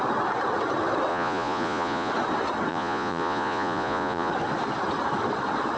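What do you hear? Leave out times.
Carriage wheels of a 15-inch gauge miniature railway train rolling along the rails at speed, a steady rumbling run of wheel-on-rail noise heard close to the track.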